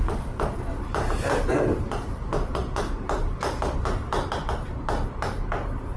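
Chalk writing on a chalkboard: a quick run of sharp taps and short scratching strokes as each letter is written.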